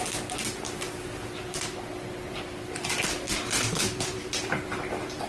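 A corgi's claws clicking faintly on a vinyl kitchen floor as it trots around, with a quick flurry of clicks about three seconds in. A faint steady hum runs underneath.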